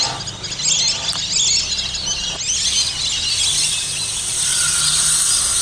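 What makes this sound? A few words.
running tap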